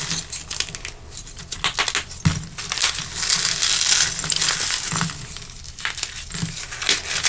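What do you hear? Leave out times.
Blocks of dyed gym chalk and cornstarch being broken and crushed by hand: a dry, gritty crunching and crumbling, cut by frequent sharp snaps as pieces break apart.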